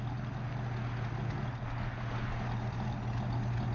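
GM Ram Jet 350 fuel-injected small-block V8 idling steadily, heard at the tailpipes of its stainless dual exhaust with Smitty's mufflers.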